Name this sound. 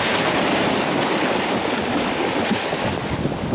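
waves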